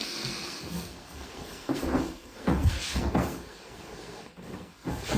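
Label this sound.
knocks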